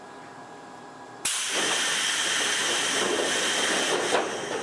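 Toyohashi Railway 1800-series electric train standing at the platform, letting out compressed air from its pneumatic system. The loud, even hiss starts suddenly about a second in over a faint steady hum and runs for about four seconds before dying away.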